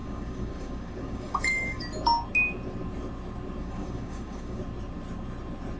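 A quick run of about five short, clear chime-like notes at different pitches, lasting about a second, starting about one and a half seconds in, over a faint steady hum.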